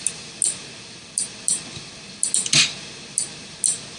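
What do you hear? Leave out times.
Computer mouse clicking.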